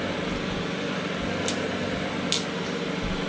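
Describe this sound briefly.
A steady low mechanical hum.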